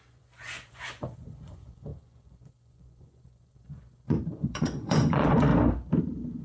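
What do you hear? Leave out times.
A bench vise being worked.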